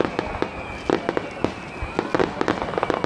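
Starmine fireworks barrage: many shells bursting in quick succession, making sharp, irregular bangs several times a second.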